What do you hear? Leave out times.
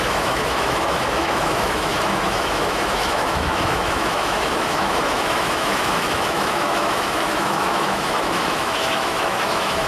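Steady rain falling into puddles and onto wet ground.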